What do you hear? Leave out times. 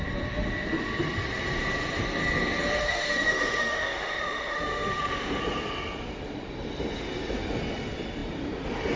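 TransPennine Express Class 802 train running into the platform and slowing to a stop.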